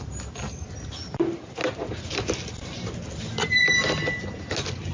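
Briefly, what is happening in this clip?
Sharp metallic clicks, taps and scrapes of steel gears and parts of an antique lathe's gearbox and apron being handled and fitted together by hand, over a low background hum that comes and goes.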